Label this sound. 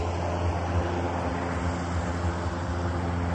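car engine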